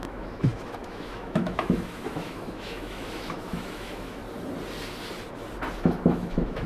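Cloth duster rubbing across a whiteboard as writing is wiped off, soft rubbing strokes with a few light knocks.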